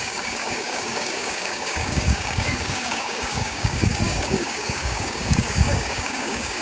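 Steady outdoor rushing hiss, with irregular low thumps from about two seconds in.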